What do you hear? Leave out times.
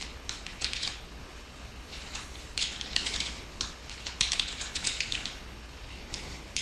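Computer keyboard typing, keystrokes coming in short irregular runs with small pauses between, over a steady low hum.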